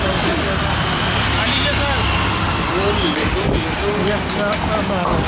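Busy roadside street: voices chattering and traffic running past, with a low vehicle rumble about one and a half seconds in and a couple of sharp clicks in the second half.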